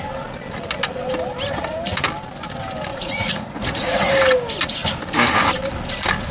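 Cordless drill being fitted with a bit: drill bits clicking and clattering on the panel, and a few short whirs of the chuck being loosened and tightened, the loudest a little after the middle, rising and falling in pitch.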